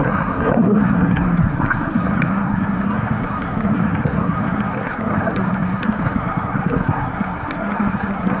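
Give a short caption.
Muffled underwater sound picked up by a camera held below the surface: a steady rumble and hiss of moving water.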